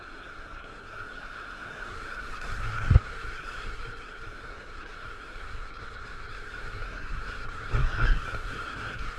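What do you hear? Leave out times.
Whitewater rushing steadily around a kayak running a rapid.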